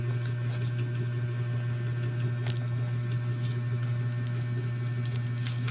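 Steady low electrical hum, with a few faint ticks near the end.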